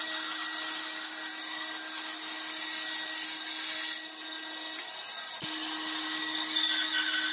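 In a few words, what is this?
band saw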